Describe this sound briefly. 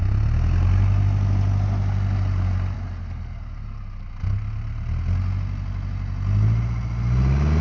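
Mahindra Arjun Novo 655 4×4 tractor's diesel engine working under load.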